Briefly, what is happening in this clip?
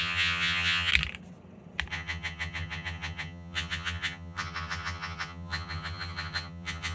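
Typing on a GEONWORKS F1-8X V2 custom mechanical keyboard fitted with Sarokeys BCP switches, a 1.5 mm aluminium plate with plate foam, and GMK Apollo keycaps. It opens with two dense flurries of keystrokes.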